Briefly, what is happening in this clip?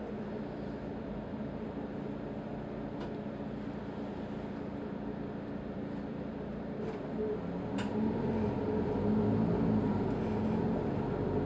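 Mercedes-Benz Citaro G articulated bus's diesel engine heard from on board as the bus drives: the engine note rises and steps down several times as the automatic gearbox changes up, runs steadily for a while.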